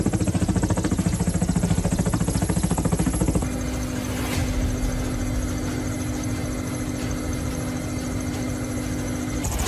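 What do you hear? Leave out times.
Kamov Ka-27 helicopter's coaxial rotors beating in a fast, even pulse as it flies.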